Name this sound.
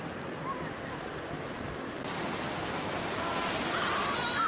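surf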